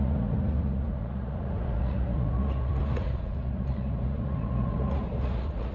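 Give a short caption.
Medium bus engine droning at cruising speed with road and tyre noise, heard from inside the driver's cabin as the bus eases off from about 67 to 52 km/h. A few short rattles break through now and then.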